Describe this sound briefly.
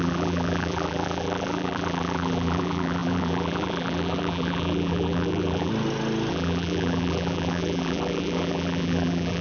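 A Scag 36-inch Advantage walk-behind mower with its Kawasaki FC420V single-cylinder engine running loud and steady while mowing.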